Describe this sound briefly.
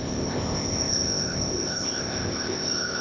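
A Norfolk Southern welded-rail freight train rolls past at close range.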